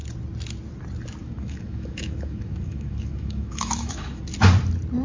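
Baby macaque biting and chewing crisp kerupuk crackers: irregular crunches, with one louder crunch near the end.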